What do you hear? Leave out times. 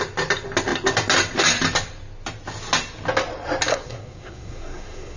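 Aluminium pressure cooker lid being set on and closed.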